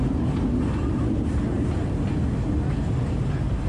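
Sri Lanka Railways S14 class diesel multiple unit running, heard from on board: a steady loud rumble with irregular clicks of the wheels passing over rail joints.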